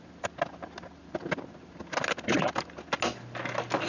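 Screwdriver clicking against the plastic back casing of a Dell LCD monitor as its screws are backed out: a few sharp single clicks, then a quicker run of clicks and rattles from about two seconds in.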